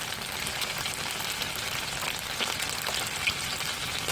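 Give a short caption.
Sausages and bacon frying in oil in a frying pan: a steady sizzle with spitting crackles.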